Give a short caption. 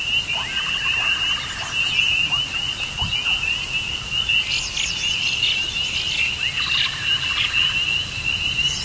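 Night forest ambience: a steady, high-pitched cricket chorus trilling without a break.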